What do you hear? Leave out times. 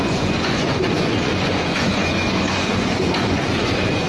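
Automatic cup-mask making machinery running: a steady, dense mechanical clatter with a thin high whine that comes and goes.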